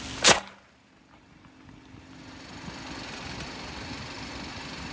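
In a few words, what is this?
firecracker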